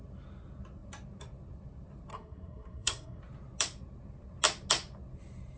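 An Allen wrench clicking and tapping against the metal bolts and clamp of a motorcycle handlebar mount: a handful of sharp, irregularly spaced clicks over a steady low hum.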